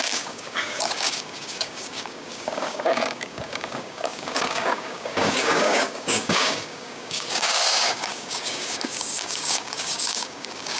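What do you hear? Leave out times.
Trading card pack wrappers from a Topps Allen & Ginter box crinkling and tearing as hands open packs, in many short irregular rustles.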